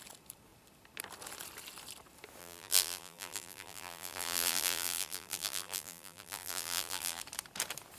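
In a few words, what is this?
plastic bag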